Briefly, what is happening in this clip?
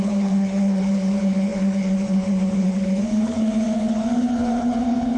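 FPV racing quad's four T-Motor F80 Pro 2500KV brushless motors with HQprop Ethix S3 propellers whining.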